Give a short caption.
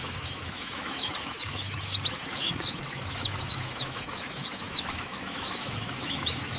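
Mountain white-eye singing a fast, unbroken run of high chirps and trills.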